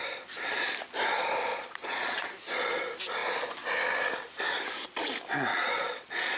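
A mountain biker breathing hard and fast, catching his breath after exertion, in and out with a breath roughly every second, with one sharp, loud puff about five seconds in.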